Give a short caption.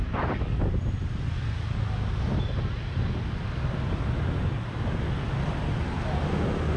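Wind buffeting the microphone of a camera riding on a moving motor scooter, over a steady low rumble of the scooter and the traffic around it.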